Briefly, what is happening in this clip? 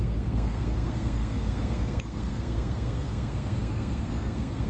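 Steady low hum and drone of a rooftop packaged air-conditioning unit running.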